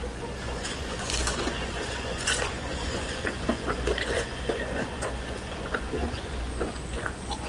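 Crunchy bites and chewing of a battered, deep-fried stuffed chili pepper (gochu twigim). Two loud crunches come about a second and a half and two and a half seconds in, followed by smaller crunches and mouth clicks as it is chewed.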